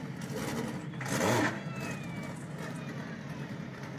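Racing car engine idling, the Ferguson P99's Coventry Climax four-cylinder, with one short loud throttle blip about one and a half seconds in.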